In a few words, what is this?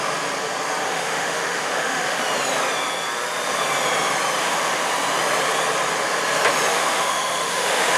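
jeep engine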